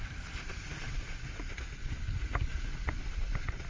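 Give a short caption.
Wakeboard skimming across lake water under cable tow, a steady rush of spray with heavy wind buffeting on the microphone and scattered sharp taps.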